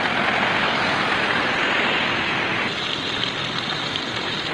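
Rushing stream water over rocks with hands splashing in the water. About three seconds in, the rushing becomes softer and thinner.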